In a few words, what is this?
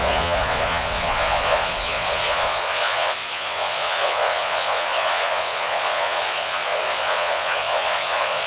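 stream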